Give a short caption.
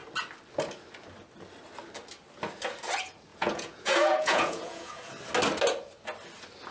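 Clunks, knocks and scraping of an Evolution R355 chop saw being set onto a steel work stand and shifted into place between its mounting clamps.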